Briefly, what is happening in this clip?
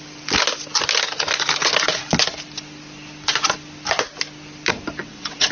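Panasonic NV-F65 VHS video recorder being loaded with a cassette. First come clicks and knocks of the tape being handled and pushed into the slot.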